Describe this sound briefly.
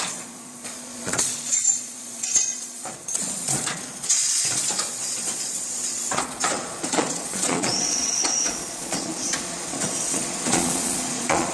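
Automated headrest-rod transfer line running through its cycle: metal clacks and clanks of clamps, grippers and steel rods, with the hiss of air exhausting from the cylinders.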